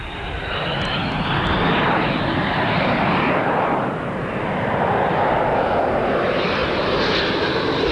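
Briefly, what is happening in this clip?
Saab JA 37 Viggen's afterburning Volvo RM8B turbofan running loud as the jet makes a low pass.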